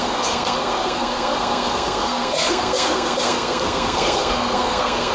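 Inside a stationary tram: a steady hum from the car's equipment, with several short, sharp sounds, mostly between about two and a half and four and a half seconds in.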